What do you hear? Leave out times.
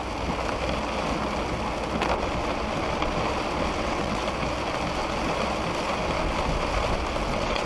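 Heavy rain falling steadily in a thunderstorm downpour, a constant unbroken hiss.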